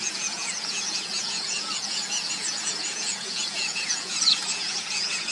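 A dense chorus of birds chirping, many short high chirps overlapping continuously, with one louder falling chirp a little before the end.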